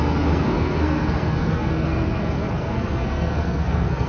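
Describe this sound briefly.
City transit buses running past, with a steady low engine rumble throughout.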